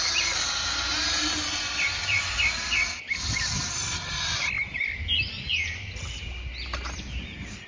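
Birds chirping in short repeated calls over a low rumble, with sharp breaks in the sound about three seconds in and at the end.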